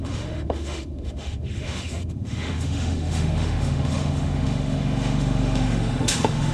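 A small motorcycle engine idling steadily, its hum shifting slightly partway through, with a sharp click a little over five and a half seconds in.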